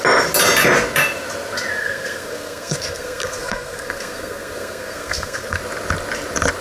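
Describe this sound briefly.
Kitchen clatter of metal pots, pans and lids being handled.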